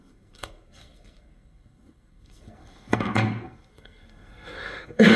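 A person's short wordless vocal sounds close to the microphone: a brief murmur about two and a half seconds in, then a breath and a louder voiced burst near the end. A faint click comes about half a second in.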